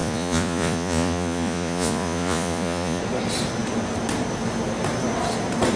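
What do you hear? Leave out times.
Boxing gloves smacking against focus mitts: about ten sharp hits at an irregular pace, some in quick pairs, over a steady low hum.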